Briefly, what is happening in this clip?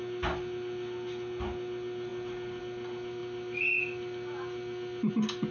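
Steady electrical mains hum.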